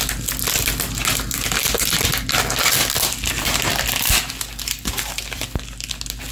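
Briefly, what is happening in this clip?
Plastic mailer packaging being handled, crinkling and rustling in irregular bursts.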